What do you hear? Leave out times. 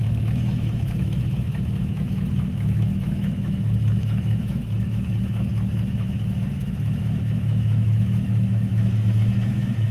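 1969 Plymouth Barracuda's 318 cubic-inch small-block V8 idling steadily through its exhaust.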